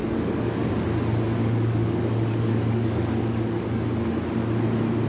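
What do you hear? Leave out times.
New York City subway train standing in the station, its onboard equipment giving a steady hum with a low drone, over a noisy background.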